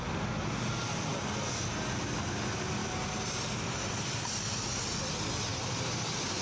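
High-pressure decontamination spray jet hissing as it blasts onto a truck's container, over a steady low machine drone. The hiss grows stronger about half a second in.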